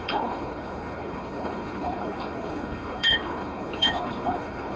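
A metal spoon clinks twice against a ceramic bowl, about a second apart, each strike ringing briefly. Softer ticks and eating sounds lie between.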